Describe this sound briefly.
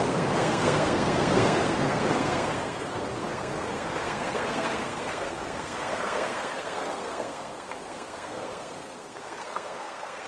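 Ocean surf breaking and washing over shore rocks.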